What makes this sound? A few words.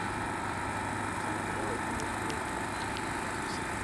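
engine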